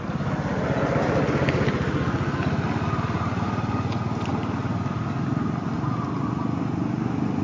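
A motor vehicle engine running with a steady low hum, with a few faint ticks over it.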